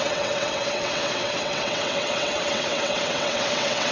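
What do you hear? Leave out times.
Paper pulp egg tray moulding machine line running: a loud, steady mechanical din with a constant mid-pitched hum and a high whine, broken by a few brief louder whooshing surges.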